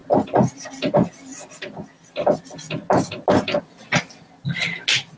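Dry-erase marker writing a word on a whiteboard: a quick, irregular run of short squeaks and scratches, one for each pen stroke.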